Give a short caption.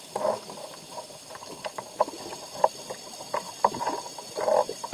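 Underwater ambient sound heard through a camera's waterproof housing.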